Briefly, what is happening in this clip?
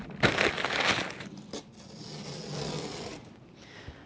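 Masking paper being pulled off a car's window frame and scrunched up by hand: bursts of paper rustling and crinkling.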